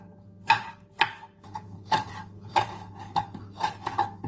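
Knife chopping a lemongrass stalk on a wooden cutting board, sharp knocks about twice a second, each with a short ring.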